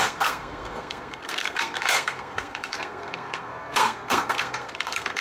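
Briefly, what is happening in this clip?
Modified Buzz Bee Clash foam-dart pistol, rebuilt to fire as a shotgun, being primed and fired repeatedly: a string of sharp clacks and pops, about half a dozen loud ones with smaller clicks between.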